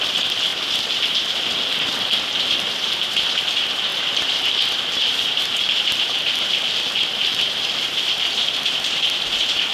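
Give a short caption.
Torrential rain pouring down onto rooftops, a steady dense hiss of countless drops.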